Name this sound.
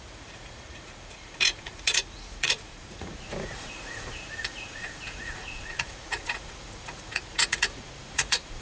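power drill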